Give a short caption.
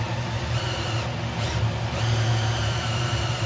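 Makita 18V cordless drill spinning a 59 mm bi-metal hole saw that cuts into a wooden desktop, widening an existing grommet hole.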